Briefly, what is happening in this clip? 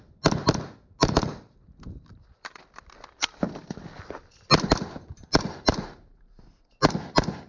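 AR-style semi-automatic rifle fired in quick strings of about two to six shots.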